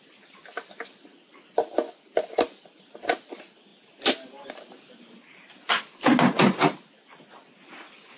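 Scattered plastic clicks and knocks as a hand-held red plastic data acquisition box with cable connectors plugged in is handled, then a louder run of knocks about six seconds in as the box is set down on the tabletop.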